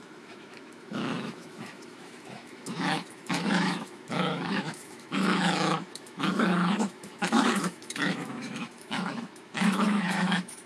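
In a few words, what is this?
dog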